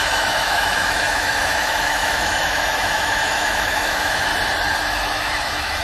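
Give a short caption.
CNC wood turning lathe with its high-speed router spindle milling flutes into a turned wooden baluster.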